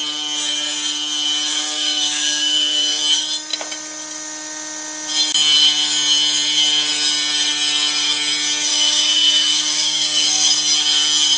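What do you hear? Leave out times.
Table saw ripping softwood boards along the fence. The blade's steady motor hum runs throughout, and the hiss of the cut comes in about six passes with short pauses between them where only the hum is heard.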